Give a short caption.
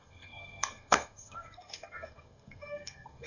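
Cardboard ink-bottle box being handled and opened by hand.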